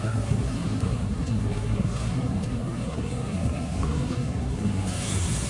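Steady low idling engine rumble heard from inside a truck cab, with a faint hiss of rain.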